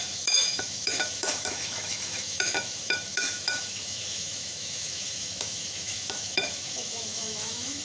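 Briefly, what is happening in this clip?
Metal spoon stirring a wet egg batter in a ceramic bowl, clinking against the bowl again and again.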